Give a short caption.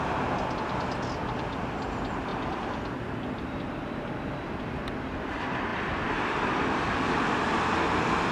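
Motor vehicle engine hum with road traffic noise.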